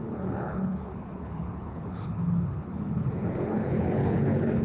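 A motor vehicle engine running steadily, getting louder over the last two seconds.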